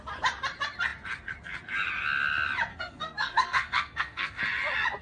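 High-pitched cackling laughter: a rapid run of short shrill bursts, with a held squeal about one and a half seconds in.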